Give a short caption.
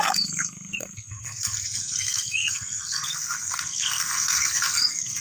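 Water poured by the bowlful into the narrow neck of a large plastic water jug, in several pours with breaks between them.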